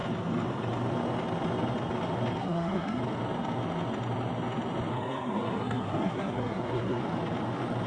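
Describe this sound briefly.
A small DC electric motor belt-driving a car alternator, both running at steady speed with a constant mechanical hum.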